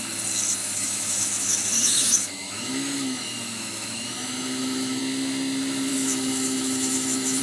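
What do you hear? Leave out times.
Small watchmaker's lathe motor whining, its pitch shifting as the speed changes, with stretches of high hiss as a graver cuts a new bushing down to diameter.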